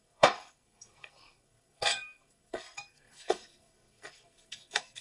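Kitchen knife cutting cooked steak on a plastic cutting board: a string of uneven knocks as the blade meets the board, the loudest about half a second in, one with a brief ring.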